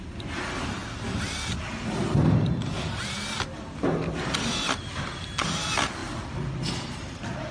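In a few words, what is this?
cordless drill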